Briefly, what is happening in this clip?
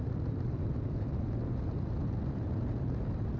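Steady drone of a light aircraft's engine and propeller in flight, mixed with rushing wind on a camera mounted outside the aircraft under the wing.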